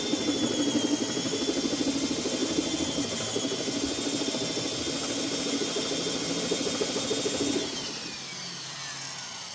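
Black & Decker 1321 half-inch heavy-duty spade handle drill, a 6-amp, 450 RPM motor, running under load as it bores a 2 9/16-inch planetor bit into a wood block, with a steady high motor whine. About eight seconds in the trigger is released and the motor winds down, the whine falling away. The bit is dull and scrapes out only a shallow recess.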